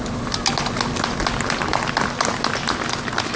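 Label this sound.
applause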